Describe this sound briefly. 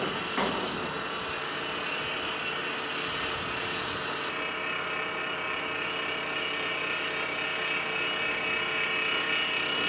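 Heavy diesel earthmoving machinery running steadily.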